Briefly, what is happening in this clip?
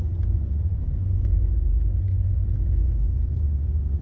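Off-road vehicle's engine running at low speed, a steady low rumble with a faintly wavering engine note.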